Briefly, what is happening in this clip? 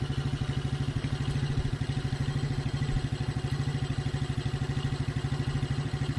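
Small SunL kids' ATV engine idling with a fast, even putter.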